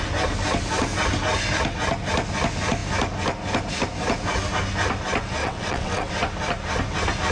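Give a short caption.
Power hammer rapidly striking red-hot steel held on its anvil die, drawing out a knife blank, with rapid, steady blows over a steady hum.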